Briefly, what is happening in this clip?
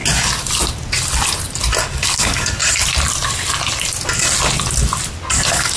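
Hands squishing and turning boneless chicken thighs in a wet spice marinade in a stainless steel bowl: irregular wet squelches.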